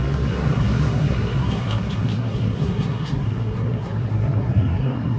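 Steady low background rumble, with a short run of faint light clicks about one and a half seconds in.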